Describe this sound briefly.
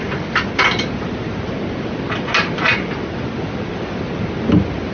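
About eight scattered sharp clicks and clunks from the rear engine door of a Caterpillar 259D tracked skid steer as it is unlatched and swung open and the engine bay is handled, over a steady background hiss.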